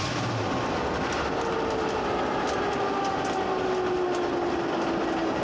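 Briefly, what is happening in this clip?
Supercharged big-block Chevy engine of a Pro Mod Camaro, very loud.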